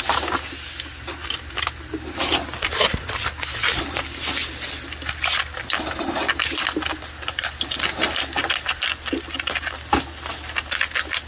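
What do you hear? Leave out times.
Light clicks, scratches and rustles from chinchillas moving about, with small crunches as they nibble cereal rings.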